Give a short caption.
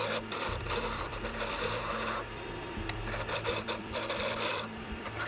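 Turning tool cutting a spinning Purpleheart pen blank on a wood lathe: an irregular scraping, rasping sound that comes and goes in spells.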